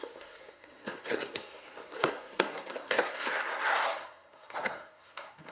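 A cardboard retail box and the clear plastic blister tray inside it being handled and pulled apart: a string of light clicks and knocks, with a longer scraping rustle about three to four seconds in as the tray slides out of the box.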